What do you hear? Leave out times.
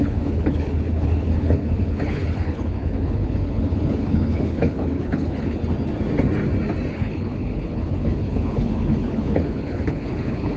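Passenger train coaches rolling past, wheels clattering over the rail joints with occasional squeals.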